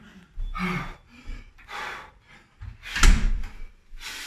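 A wooden front door shutting, the loudest sound about three seconds in, amid a man's heavy panting breaths.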